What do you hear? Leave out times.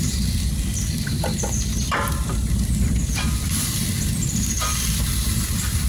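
Hot pork chops sizzling faintly as metal tongs lift them from a steel wood-stove cooker onto a metal pan, with scattered clicks of tongs on metal.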